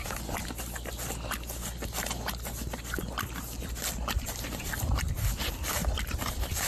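A Tennessee Walking Horse licking and muzzling a paint-loaded gallon Ziploc bag: irregular crinkles and clicks of the plastic under her mouth.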